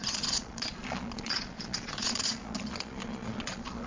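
Clay poker chips clicking together as a player handles them at the table: an irregular scatter of short, sharp clicks over a faint steady room hum.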